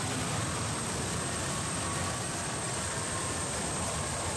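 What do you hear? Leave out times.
Modified pulling tractor's engines running flat out as it drags the weight-transfer sled down the track.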